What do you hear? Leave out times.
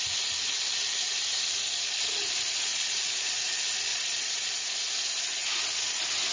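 Marinated chicken leg pieces shallow-frying in oil in an aluminium pan on a low flame: a steady, even sizzle.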